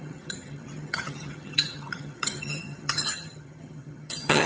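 A silicone spatula stirring custard in a pan, scraping and knocking against the pan's sides in about nine irregular clicks as the custard is kept moving so it thickens without lumps. A faint steady low hum runs underneath.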